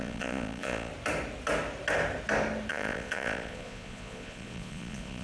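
A wooden spatula tapping against the rim of a nonstick frying pan, about eight even knocks with a short ring, about two and a half a second, stopping about three seconds in.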